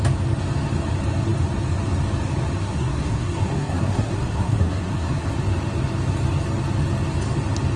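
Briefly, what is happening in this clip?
Poori deep-frying in hot oil in a steel pot: steady sizzling and bubbling over a constant low hum.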